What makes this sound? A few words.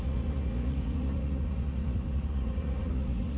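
excavator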